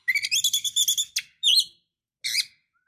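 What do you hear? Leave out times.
Oriental magpie-robin singing.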